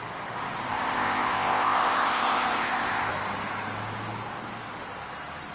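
A road vehicle passing by: a rushing noise that swells to a peak about two seconds in and fades away by about five seconds.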